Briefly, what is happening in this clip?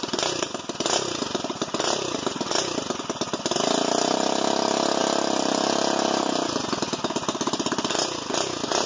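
Hot-rodded 5 hp Briggs & Stratton single-cylinder flathead engine, bored 30 over with the muffler removed, running through an open straight pipe and revved by hand at the carburettor.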